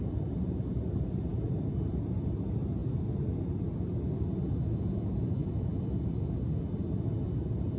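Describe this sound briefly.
Steady in-flight cabin noise of an Embraer 175 jet: the low, even rush of airflow and its General Electric CF34 turbofan engines, heard from a window seat over the wing, with faint steady high tones above it.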